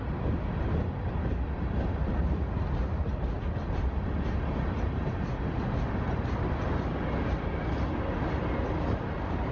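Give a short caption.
Cars of a Norfolk Southern mixed freight train, tank cars and covered hoppers, rolling past: a steady, loud rumble of steel wheels on rail.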